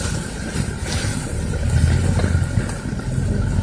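Chopped onions and curry leaves sizzling in hot oil in an iron kadai, stirred with a ladle, over a steady low rumble.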